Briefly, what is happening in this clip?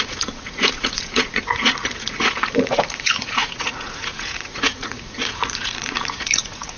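Close-miked eating sounds: wide hand-pulled Shanxi noodles slurped and chewed, with wet mouth clicks, smacks and some crunching.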